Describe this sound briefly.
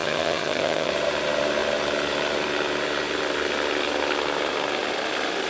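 Medical helicopter lifting off and climbing away.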